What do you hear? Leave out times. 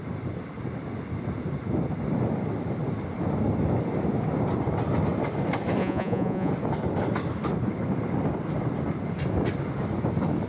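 Indian Railways passenger coach running along the track, heard from its open window.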